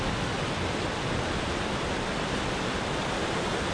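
Steady rushing of water pouring over a low river weir, an even noise that does not let up.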